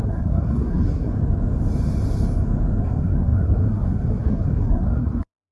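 Steady low rumble of running machinery in a ship's engine room, with a faint hiss about one and a half seconds in; it cuts off suddenly near the end.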